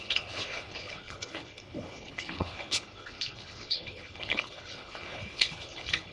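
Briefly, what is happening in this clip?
Close-up eating sounds of rice and curry being eaten by hand: chewing and mouth smacks, with fingers mixing food on the plates, as many short, irregular clicks.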